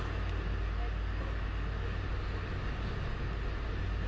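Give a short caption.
MBTA commuter rail coach heard from inside while the train runs along the track: a steady low rumble of wheels on rails, with a few scattered clicks and knocks.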